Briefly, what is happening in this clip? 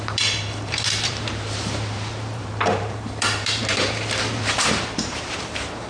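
Ratchet wrench clicking in repeated short bursts as the crankshaft of a 2010 Kia Rio's 1.4 DOHC 16-valve engine is turned over by hand, two or three turns after a new timing belt and rollers, to check that nothing binds.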